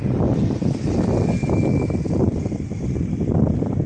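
Sea wind blowing on a phone's microphone, a loud, uneven low rumble that rises and falls in gusts.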